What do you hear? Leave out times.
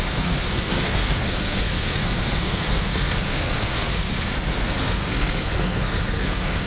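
Steady, loud rumble of wind, road and engine noise inside a 1957 Chrysler Windsor cruising at speed.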